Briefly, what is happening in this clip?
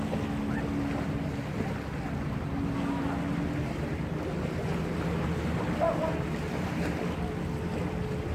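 Shoreline ambience of small waves lapping and wind buffeting the microphone, with a faint low hum underneath.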